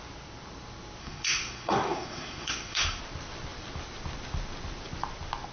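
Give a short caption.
Small clicks and glassy clinks of a glass mixing bowl and small containers being handled while gelatin and food colouring are added to lemon glaze.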